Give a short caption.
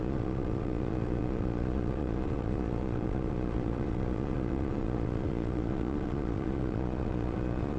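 Schweizer 300C (Hughes 269C) light piston helicopter in cruise flight, heard from inside the cockpit: the engine and rotors run at a steady, constant pitch.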